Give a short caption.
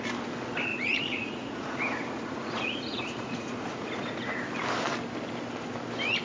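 Birds chirping and singing on and off, with a few sharp clicks and knocks from the metal and plastic frame of a Jeep soft top being handled, over a faint steady hum.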